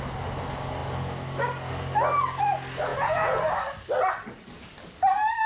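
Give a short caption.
Dog whining and yipping in rising-and-falling cries.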